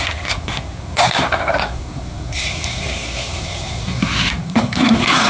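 Liquid degreaser poured from a plastic gallon jug into a plastic jar over a bike chain, a faint steady trickle. It is preceded by a couple of sharp plastic clicks about a second in. Near the end comes the clicking and scraping of the jar's plastic lid being fitted on.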